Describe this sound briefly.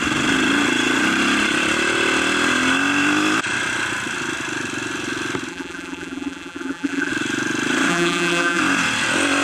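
Dirt bike engine running under the rider, revving up and easing off again and again, its pitch climbing with each burst of throttle. The sound jumps abruptly a few times.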